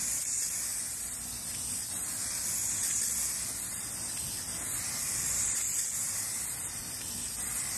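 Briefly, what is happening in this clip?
Plural-component spray gun hissing steadily as it atomizes black roof coating.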